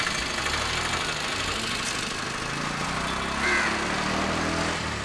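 A motor vehicle's engine idling: a steady low hum that holds an even pitch from about half a second in until just before the end.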